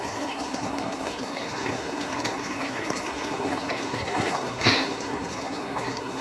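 Tomato stew simmering in a pan on a gas stove, with a steady bubbling hiss. A single brief knock comes about five seconds in.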